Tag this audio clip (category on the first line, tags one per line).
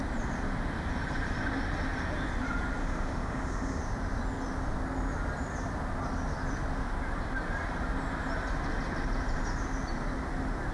Soundscapes > Nature
data-to-sound
Dendrophone
modified-soundscape
nature
phenological-recording
soundscape